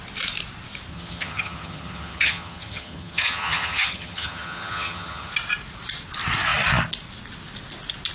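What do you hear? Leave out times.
Hard plastic toy pieces and a plastic case being handled on a carpet.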